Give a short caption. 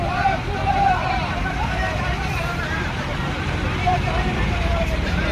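Several men talking at once, a continuous crowd chatter, over the steady low hum of a heavy diesel engine running.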